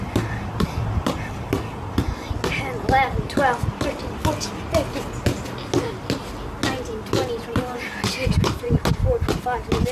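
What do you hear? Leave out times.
A football kicked up again and again off a school shoe.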